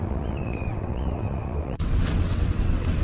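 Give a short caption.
Outdoor ambience with a low steady rumble and a few short, falling bird chirps.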